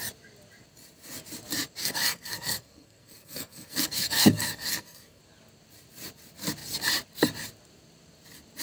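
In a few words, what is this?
knife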